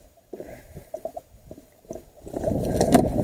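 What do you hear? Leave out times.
Handling noise on a boat deck as a caught catfish is held and set down: scattered light knocks and scuffs.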